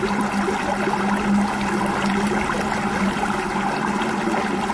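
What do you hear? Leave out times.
Recording of a small upland stream (a burn) running and gurgling steadily.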